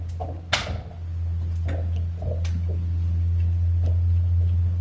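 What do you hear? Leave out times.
Clicks and light knocks of the plastic and metal phone mount and quick-release clamp being fitted to a handheld gimbal.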